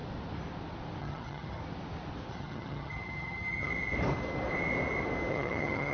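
Kaohsiung MRT metro train coming to a stop, its running rumble steady, then the door warning beeping about once a second as the passenger doors unlock with a clunk and slide open.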